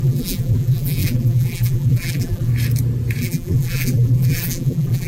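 Bevel safety razor scraping through about three and a half days of stubble on a lathered neck in short, quick strokes, about two a second, faint, over a steady low hum.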